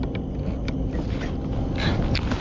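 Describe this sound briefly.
Steady low rumble of wind on an action camera's microphone out on open water, with water moving against a kayak hull.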